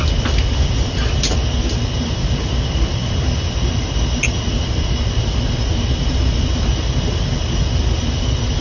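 Steady low rumble of a ship's machinery heard inside a cabin, with a few short light clicks from fishing-rod parts being handled.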